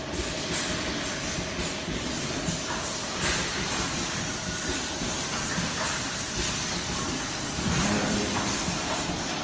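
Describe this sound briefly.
Automatic oil-filling machine and its conveyor running: a steady mechanical din with scattered clicks and clatter and a faint steady hum.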